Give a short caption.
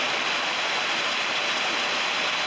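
Steady rush of a small waterfall spilling over rock ledges.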